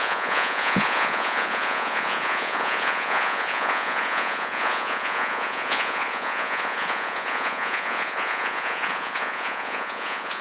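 Audience applauding: many people clapping steadily, easing a little near the end.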